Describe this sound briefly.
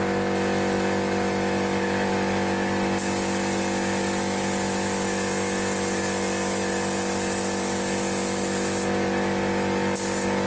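Air-fed gravity-feed spray gun hissing as 2K paint is sprayed, the hiss stopping and starting several times as the trigger is released between passes, over the steady hum of an air compressor running.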